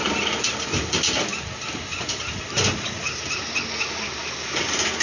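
Diesel engines running while an excavator bucket drops broken quarry rock into a steel dump-truck bed, with several loud rock-on-steel knocks: a quick cluster about half a second in, a single one about two and a half seconds in and another near the end.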